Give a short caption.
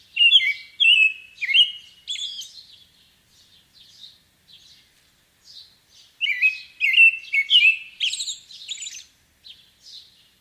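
American robin singing.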